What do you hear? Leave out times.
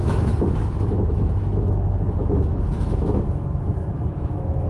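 Scania L94UB bus engine running under way, with a loud whine from its ZF automatic gearbox that shifts in pitch, and steady rattling.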